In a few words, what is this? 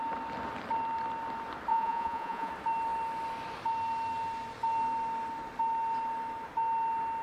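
crossing bell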